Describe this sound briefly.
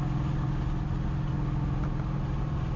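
Ford Mustang GT's Coyote 5.0 V8 on straight pipes (long-tube headers, X-pipe, no mufflers) accelerating.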